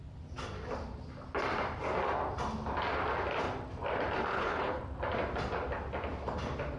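Kittens scampering and scuffling on a hard floor: an irregular run of scrapes, patters and light knocks that starts suddenly about one and a half seconds in.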